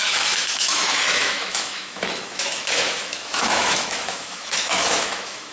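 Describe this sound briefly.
Packing tape on a cardboard box being slit with a box cutter and the box torn open.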